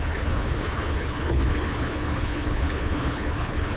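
Steady low rumble and hiss of a car park around a rental car, with a faint steady hum, and one loud thump about one and a half seconds in.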